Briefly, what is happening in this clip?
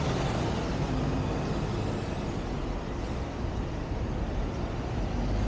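City street traffic dominated by buses running past at the kerb.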